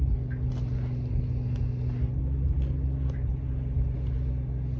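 A steady low hum like a running engine, with a few faint clicks over it.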